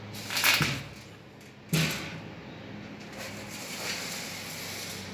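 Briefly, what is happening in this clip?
A steady low hum under a few sharp knocks and clatters.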